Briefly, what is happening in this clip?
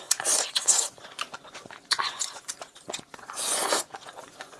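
Close-miked eating: a man biting and chewing a blistered green tiger-skin pepper and spicy seafood, with many small wet mouth clicks.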